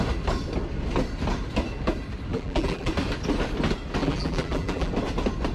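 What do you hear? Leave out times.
Passenger train running at speed on the line: steady wheel-and-rail rumble with rapid, irregular clicking of the wheels over the track.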